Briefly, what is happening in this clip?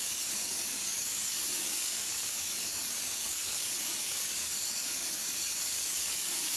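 Sandblasting nozzle blasting abrasive onto a granite kerb, a steady hiss without a break, giving the stone its sandblasted finish.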